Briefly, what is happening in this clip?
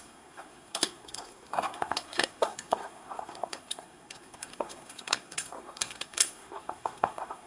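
Irregular light clicks and taps of a hook and elastic bands against the plastic pegs of a Rainbow Loom, as the bands are worked off the pegs.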